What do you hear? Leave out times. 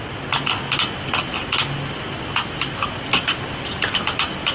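Computer keyboard keys and mouse buttons clicking irregularly: a few scattered clicks.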